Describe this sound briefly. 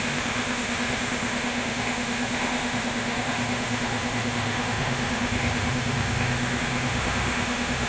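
Steady hiss of paint being sprayed onto a steel frame, over a steady motor hum.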